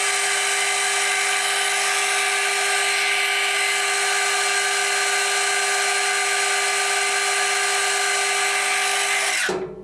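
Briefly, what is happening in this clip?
Metal lathe running steadily, its motor and gearing whining with many steady tones, while a boring bar cuts the inside of a small metal cup for a metho burner.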